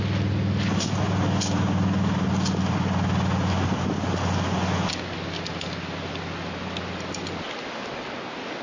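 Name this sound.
motor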